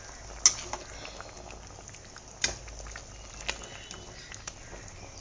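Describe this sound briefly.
Egg curry gravy simmering faintly in a pot, with a few sharp clicks of a metal spatula against the pot as omelette pieces are stirred in.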